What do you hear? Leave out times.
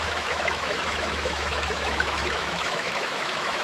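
Clear, shallow stream running over rocks: a steady, even rush of flowing water.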